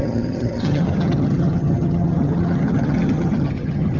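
A car engine running, growing louder about a second in and then holding steady, over a constant low rumble.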